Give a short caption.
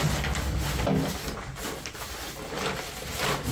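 Scattered knocks and clicks of handling.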